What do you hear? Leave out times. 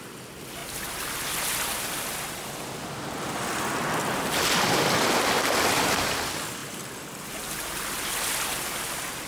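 Ocean surf.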